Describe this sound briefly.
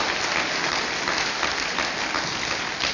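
Audience applauding.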